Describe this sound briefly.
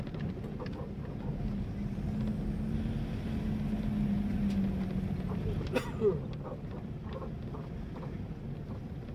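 Vehicle engine running under way, heard from inside the cabin as a steady hum.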